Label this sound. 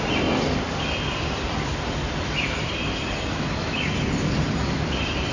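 bird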